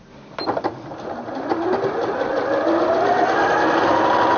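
Janome Sewist 740DC computerised sewing machine starting to sew a zigzag stitch. There are a couple of clicks about half a second in, then the motor's whine and needle mechanism rise in pitch as it speeds up and settle into a steady run.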